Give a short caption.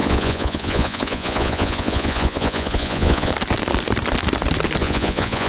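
Heavy rain pouring down steadily, a dense, even hiss of a summer downpour.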